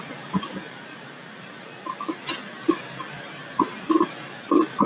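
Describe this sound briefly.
A few faint, scattered clicks and taps, short and irregular.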